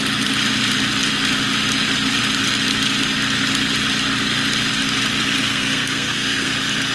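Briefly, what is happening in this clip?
A few clicks and knocks from the food processor's lid and bowl.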